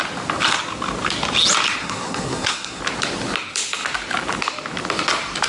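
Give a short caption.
Plastic case of a 40-colour Staedtler pen set and its pens being handled: irregular clicks and taps with rustling of packaging and paper in between.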